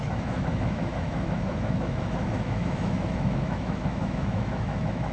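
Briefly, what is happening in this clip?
Seibu 2000 series electric train running on plain track, heard from inside the front cab.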